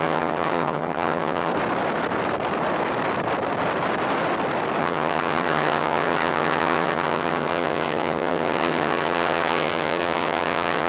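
Strong wind blowing across the microphone, a steady rushing noise that does not let up.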